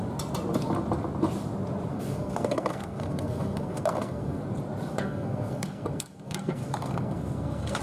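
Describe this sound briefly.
Land snail shells clattering and water sloshing as a gloved hand rubs and stirs them in soapy water in a stainless steel pot, with many sharp clicks of shell on shell and on metal.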